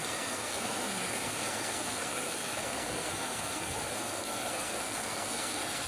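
Water of a bowl fountain spilling over its rim in a sheet and splashing into the pool below: a steady rush of falling water.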